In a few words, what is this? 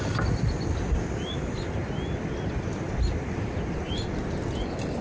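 bird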